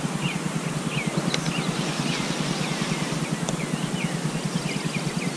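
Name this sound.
bird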